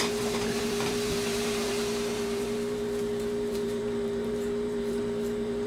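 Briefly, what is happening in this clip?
Kitchen scissors snipping raw fish fillets over a cast-iron skillet, heard as scattered faint clicks over a steady low two-tone hum.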